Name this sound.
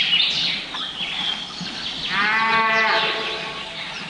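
calf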